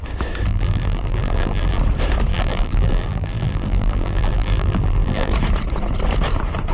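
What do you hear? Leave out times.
Canyon Sender downhill mountain bike ridden fast down a dirt trail: heavy wind rush over the microphone, tyres running on dirt, and the bike clattering and knocking over bumps and roots.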